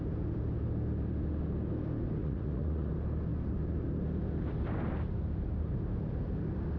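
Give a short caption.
The boat's engines are running at a steady cruise, a low even drone, with wind buffeting the microphone.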